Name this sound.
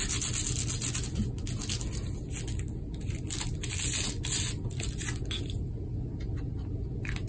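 marker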